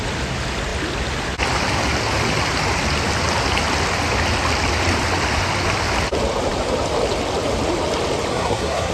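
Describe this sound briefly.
Steady rush of water from a creek waterfall, with no distinct events.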